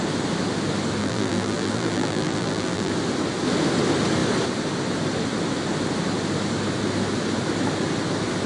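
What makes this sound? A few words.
dam spillway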